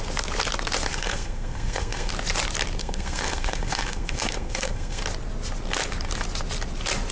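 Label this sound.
paper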